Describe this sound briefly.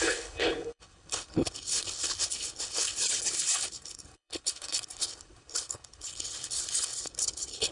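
Hands handling toy animal figurines.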